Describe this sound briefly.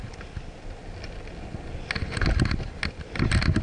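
Skateboard wheels rolling on a concrete sidewalk: a steady rough rumble broken by a string of irregular sharp clacks and thumps.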